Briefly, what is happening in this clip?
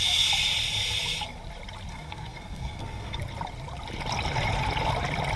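Underwater breathing through a scuba regulator.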